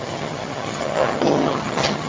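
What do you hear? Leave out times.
Bowling alley din: bowling balls rolling down wooden lanes and pins crashing.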